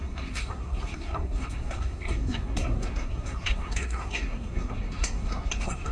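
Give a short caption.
A litter of miniature schnauzer puppies lapping goat's milk from a stainless steel puppy feeding saucer: faint, quick, irregular wet clicks and laps.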